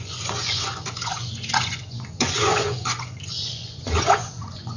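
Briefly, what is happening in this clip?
Metal spoon stirring mung beans in coconut milk in a stainless steel pot: the liquid sloshes, with irregular scrapes and clinks of the spoon against the pot.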